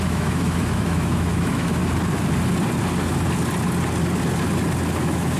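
Kubota DC-93 rice combine harvester running under load as it cuts and threshes standing rice: a steady, loud engine drone mixed with the rushing noise of the threshing machinery.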